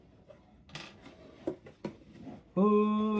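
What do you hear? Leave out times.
Hands and scissors opening a cardboard shipping box: scattered snips, taps and rustles of cardboard and packing tape.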